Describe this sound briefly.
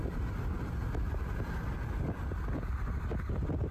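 Car driving at speed, with a loud, steady rumble of road and wind noise.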